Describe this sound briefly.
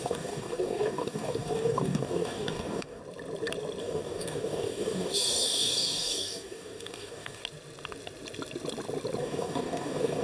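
Scuba regulator breathing heard underwater.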